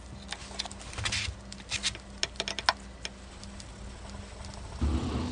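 Hand-sanding etched damascus steel: small clicks and short scratchy rubs as a block is set on and worked over the clamped knife blade, then a longer rubbing stroke along the blade starting about four and a half seconds in, taking the dark etch oxide off the high layers to bring out the pattern.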